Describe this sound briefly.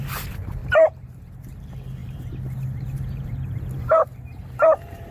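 Beagle barking in short, sharp calls, singly and in pairs.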